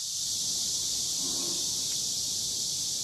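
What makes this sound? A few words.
revolver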